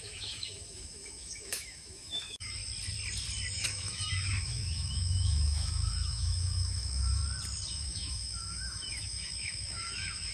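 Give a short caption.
Rural garden ambience: many small bird chirps and calls over a steady high-pitched whine and a low rumble.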